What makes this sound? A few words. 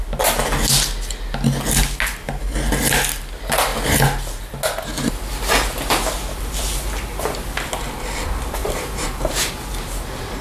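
carving knife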